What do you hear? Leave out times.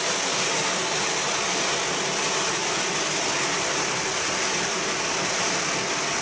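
Mercedes C63 AMG estate's V8 running on a chassis dynamometer together with the spinning dyno rollers: a steady loud roar, with whines that slowly fall in pitch.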